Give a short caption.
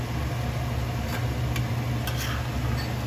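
Minced shallots frying in a pan of oil, still pale and bubbling, an even sizzle over a steady low hum.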